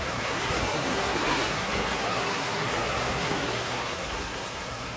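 Steady rushing noise aboard a solar-powered narrowboat under way, swelling about a second in and easing after about four seconds, over a faint low hum.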